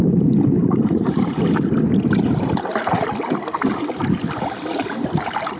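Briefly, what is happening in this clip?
Water splashing and lapping around a kayak, with many small irregular splashes.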